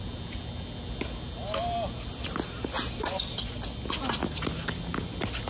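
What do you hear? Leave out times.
Crickets chirping steadily.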